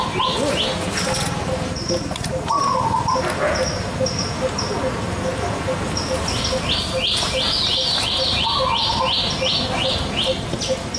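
Wild birds calling: bursts of quick high chirps at the start, again past the halfway mark and near the end, with a few short lower whistled notes between them.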